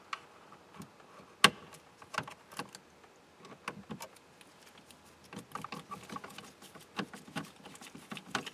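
Irregular small clicks and rattles of hand work at a car's steering column: screws and a screwdriver being fitted to the turn signal switch. The sharpest click comes about one and a half seconds in, with a busier run of light clicks from about six seconds on.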